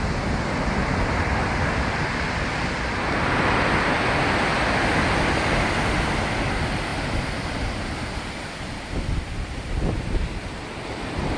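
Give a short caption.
Rough sea surf.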